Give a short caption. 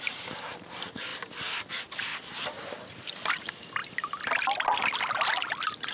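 Lake water splashing and trickling as a bowl is dipped and rinsed in the shallows.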